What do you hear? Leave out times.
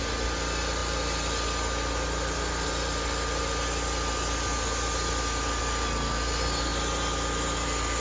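Homemade bandsaw mill's engine running steadily under load while its band blade saws lengthwise through a pine log.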